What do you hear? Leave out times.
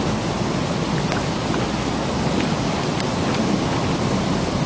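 Steady rush of flowing river water, an even noise with a few faint ticks.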